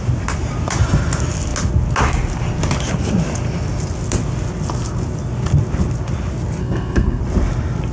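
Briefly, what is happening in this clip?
Hands working raw ground wild boar meat, kneading it and slapping it into patties.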